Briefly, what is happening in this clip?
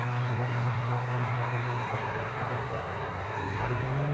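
M2A3 Bradley fighting vehicle's diesel engine running as the tracked vehicle drives across a steel scissor bridge.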